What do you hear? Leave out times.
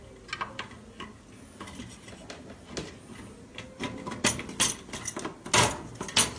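A thin metal tool clicking and clinking against the sheet-metal case and lid of a Primus PT1 petrol stove while a spare gasket is fitted into the lid. The taps are scattered and irregular.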